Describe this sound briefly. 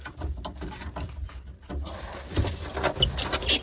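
Wiring harness and its plastic connectors being handled and fitted at an excavator's controller panel: a run of irregular rustles, clicks and knocks.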